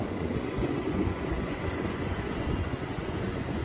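Motorised two-wheeler's engine running as it rides along, with a steady, fluttering rumble of wind on the microphone.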